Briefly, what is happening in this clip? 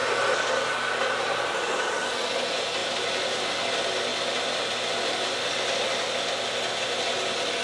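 Small horizontal metal-cutting bandsaw starting up suddenly and running steadily, its blade cutting through a 1¾-inch 1144 steel round bar.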